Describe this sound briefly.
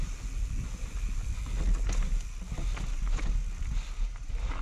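Wind buffeting the microphone and the clatter and knocks of a mountain bike riding fast down a rough dirt trail.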